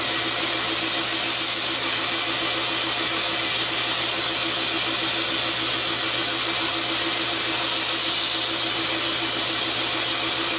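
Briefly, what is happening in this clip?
Belt grinder running steadily while the edges of a Kydex thermoplastic pouch are ground round against the abrasive belt.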